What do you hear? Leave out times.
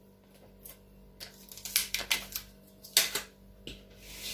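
Irregular light clicks and knocks of plastic plant pots being handled on a countertop.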